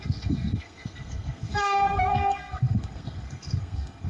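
Horn of a distant CFR EA-class electric locomotive (EA 613) on an approaching train, sounding one blast of just under a second about two seconds in. Low rumbling buffets run underneath.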